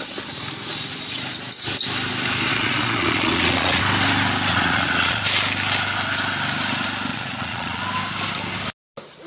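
Two sharp clicks about one and a half seconds in, then a motor running steadily, swelling about three and a half seconds in and slowly fading; the sound cuts off suddenly near the end.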